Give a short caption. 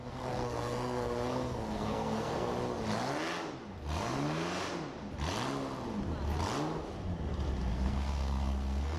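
Off-road competition truck's engine revving hard again and again.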